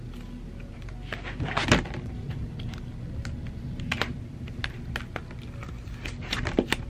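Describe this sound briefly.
Iron-on vinyl being weeded with a metal weeding hook.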